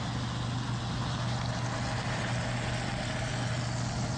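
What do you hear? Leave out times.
Chunks of meat and green salsa sizzling steadily in hot oil in a frying pan, with a steady low hum underneath.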